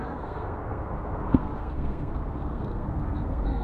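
Outdoor ambience: a steady low rumble with faint distant voices, and a single short click about one and a half seconds in.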